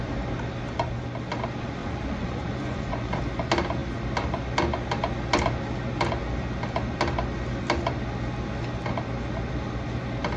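Minced garlic being stirred in melted butter in a nonstick frying pan with a silicone spatula: irregular light clicks and crackles, thickest in the middle, over a steady low hum.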